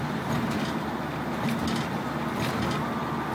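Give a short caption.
Steady engine and tyre noise heard inside a car driving on an expressway, with a few brief louder swells.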